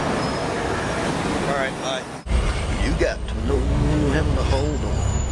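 Suitcase wheels rolling over pavement, a steady rattling noise that cuts off sharply about two seconds in. After that comes the low steady rumble of a moving car heard from inside the cabin, with a voice talking over it.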